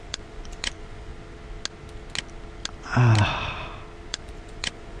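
Computer mouse buttons clicking, single sharp clicks spaced about half a second to a second apart as points are placed. A short breathy sigh about three seconds in.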